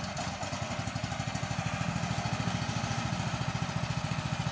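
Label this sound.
sawmill engine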